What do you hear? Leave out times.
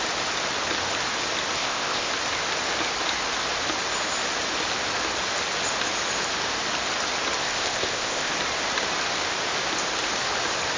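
Gentle summer rain falling on leaves, a steady hiss with scattered drop ticks. A few short, high bird chirps come now and then.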